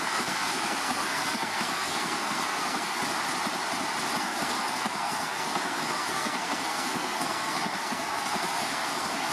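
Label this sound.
train horn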